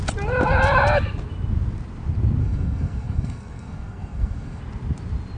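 A man's loud, high-pitched yell lasting about a second as he releases a 6 kg throwing hammer, rising in pitch at its start. A low rumble follows.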